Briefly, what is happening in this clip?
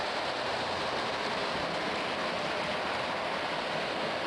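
Steady rushing rumble of O gauge model train cars rolling along metal track, an even noise with no breaks.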